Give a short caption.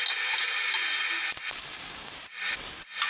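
Metalworking tool sounds from work on steel motorcycle frame parts.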